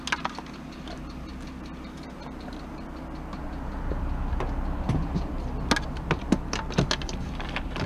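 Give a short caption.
Small plastic speakers and their cords being picked up and handled.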